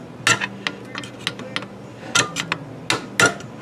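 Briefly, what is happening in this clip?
A small hammer taps a steel locking tab into a Triumph TR250 rear brake backing plate: about twenty sharp, irregularly spaced metal taps and clicks, some ringing briefly, over a steady low hum.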